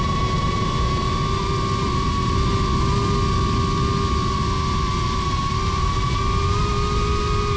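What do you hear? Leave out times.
GEPRC Crown HD cinewhoop FPV drone's motors and propellers whining steadily in flight, heard close up over a low wind rumble.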